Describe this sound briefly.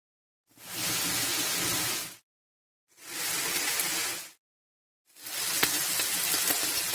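Food sizzling in oil in a frying pan, heard in a series of short bursts split by brief silences. Sharp crackles of spattering oil come through in the later bursts.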